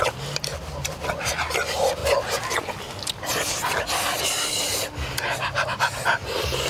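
Crackling and rustling of hands peeling boiled duck eggs, then mouth noises as the eggs are bitten and eaten.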